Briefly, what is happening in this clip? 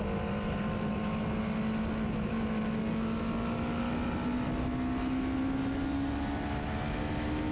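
Honda CB500 parallel-twin engine at track speed with wind rush.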